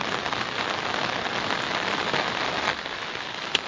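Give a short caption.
Steady rain falling, a dense even patter.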